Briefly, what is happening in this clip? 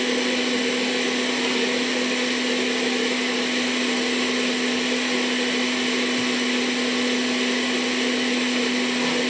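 Electric countertop blender running steadily, beating an egg batter as oil is drizzled in: an even motor hum with a whirring hiss.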